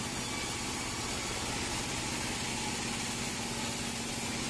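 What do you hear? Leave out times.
Band sawmill running steadily with a constant low hum, its blade sawing through Merkus pine logs.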